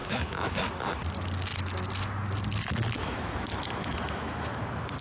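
A few short scraping strokes as a tyre-repair reamer is worked in a puncture in the tread, then a plastic wrapper crackling in quick small clicks as sticky tyre plug strings are peeled out of their packet.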